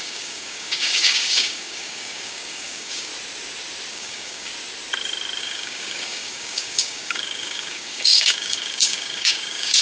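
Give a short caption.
Small clicks, taps and rustles from a mascara tube and wand being handled, with a few short soft hissing bursts.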